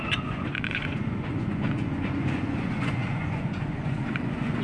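Steady low rumble, with a few light clicks in the first second.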